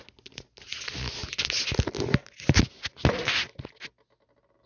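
Handling noise as the camera is moved and set down: rustling and scraping against bedding, with several sharp knocks, ending about four seconds in.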